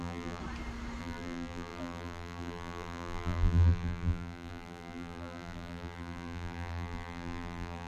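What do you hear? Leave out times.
Open-air ambience with faint voices of other people and a steady low hum.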